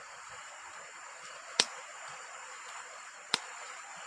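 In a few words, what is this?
mortar and pestle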